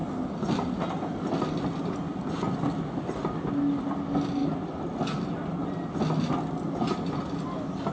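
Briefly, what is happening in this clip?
LMS passenger coaches rolling past on the rails: a steady rumble, with the wheels clicking sharply over the rail joints again and again.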